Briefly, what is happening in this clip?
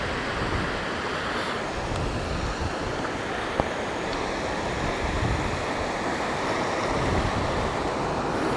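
Small waves washing steadily onto a flat, shallow sandy beach, with wind buffeting the microphone.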